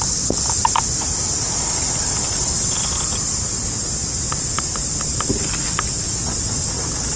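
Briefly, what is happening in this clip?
A steady, high-pitched chorus of insects chirring.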